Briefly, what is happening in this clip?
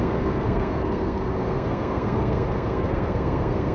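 Car driving along, heard inside the cabin: steady road and engine noise with a constant low hum.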